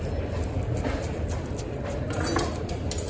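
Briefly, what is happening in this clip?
Wet minced meat squishing as a hand squeezes and presses it along a flat metal skewer, over a steady low hum.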